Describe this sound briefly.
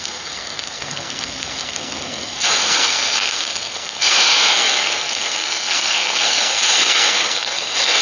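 Water sizzling and hissing in a hot frying pan heated by tea lights.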